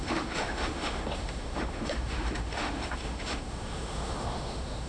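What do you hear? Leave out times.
Birds chirping in short calls over a quiet, steady outdoor background, with a few sharp clicks scattered through.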